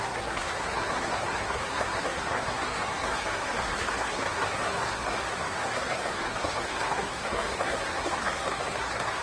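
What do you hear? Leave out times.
Shallow, rocky mountain creek babbling over stones and small riffles: a steady, even burble of running water.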